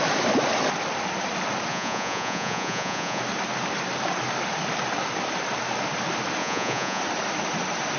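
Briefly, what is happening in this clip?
Rocky forest stream flowing over stones: a steady wash of water noise.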